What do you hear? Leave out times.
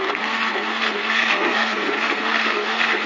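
Electric hand blender running, its blade churning peeled orange segments and sugar into juice in a glass bowl.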